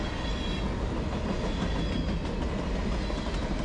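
Freight train's container flatcars rolling past close by: a steady heavy rumble with the clickety-clack of steel wheels over the rails.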